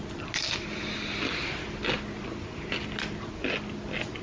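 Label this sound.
chewing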